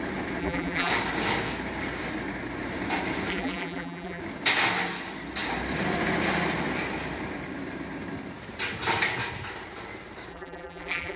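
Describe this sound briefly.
Old dump truck engine running under load while the tipper bed is raised.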